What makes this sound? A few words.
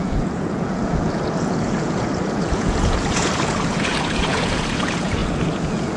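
waves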